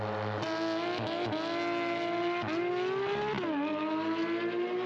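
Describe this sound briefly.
Two cars idling at a drag-race start line.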